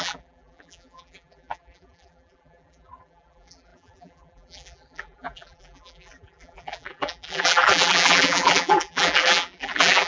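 Plastic vacuum-sealer bags rustling and crinkling as they are handled, with scattered light taps and clicks at first; the crinkling gets loud for a few seconds near the end.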